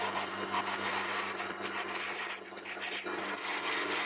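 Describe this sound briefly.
Milling machine driving a 10 mm twist drill into a cast iron casting.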